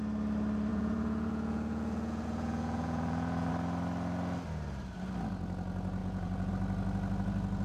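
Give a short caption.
Dune buggy engine pulling steadily across soft sand, its note holding one even pitch.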